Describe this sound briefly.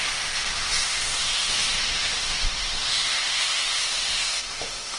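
Onion-and-spice masala sizzling in hot oil in a cast-iron kadai, stirred and scraped with a wooden spatula.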